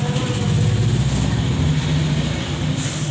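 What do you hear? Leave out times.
A motor vehicle's engine running.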